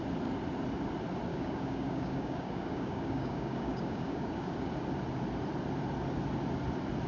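Metro-North M8 electric multiple-unit train standing at the platform, its electrical and air-conditioning equipment giving a steady low hum with a few held tones.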